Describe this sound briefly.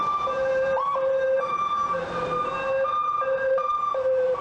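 Sirens of a passing ambulance and emergency vehicle convoy. First comes a repeated short steady tone. Several overlapping slow wails rise and fall.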